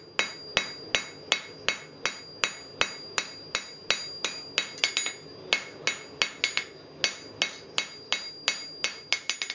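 Blacksmith's hand hammer striking a steel bar on the anvil, drawing the end out to a taper: sharp blows at about three a second, each with a ringing note from the anvil. Near the end the blows turn into a quicker run of lighter taps.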